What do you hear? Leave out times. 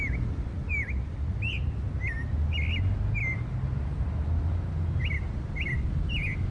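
Clay-colored thrush calling.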